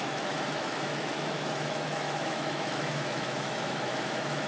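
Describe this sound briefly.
Steady mechanical drone of an industrial continuous fryer line running: a constant low hum with a few steady higher tones over an even hiss, and no distinct knocks.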